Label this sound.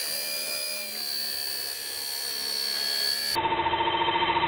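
RC helicopter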